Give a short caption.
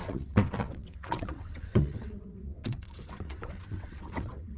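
Small boat at sea: a steady low rumble with irregular short rushes and knocks on top.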